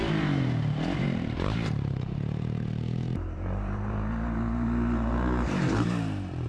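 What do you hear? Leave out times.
Dirt bike engines revving up and down again and again, the pitch rising and falling in repeated sweeps as the bikes are ridden over jumps.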